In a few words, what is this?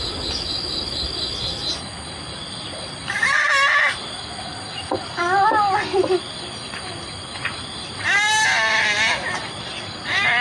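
goat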